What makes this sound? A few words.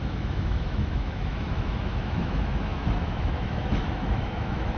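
train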